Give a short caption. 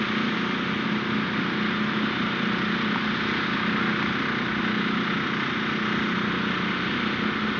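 Heavy engines running steadily with a constant hum.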